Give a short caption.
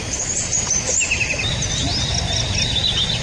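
Wild birds calling and singing: many short chirps, trills and quick whistled sweeps overlapping, over faint steady low outdoor background noise.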